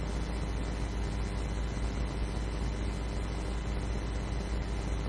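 Steady low hum under a constant hiss with no change: background noise of the broadcast line while nobody speaks.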